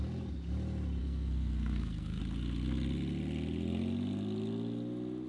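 Porsche 718 Cayman GT4's 4.0-litre flat-six launching from a standstill with traction control on. The revs rise and dip twice at the start, then climb steadily as the car pulls away, with a quick sharp rise near the end.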